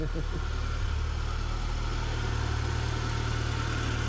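Chevrolet Celta's four-cylinder engine idling steadily, with a small change in its note about a second in. It has just started for the first time after a timing belt and water pump replacement.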